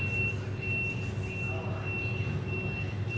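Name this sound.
reversing alarm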